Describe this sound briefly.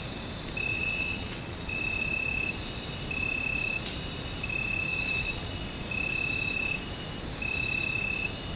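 Night insects, crickets, trilling steadily on one high note, with rapid low thumps close to the microphone.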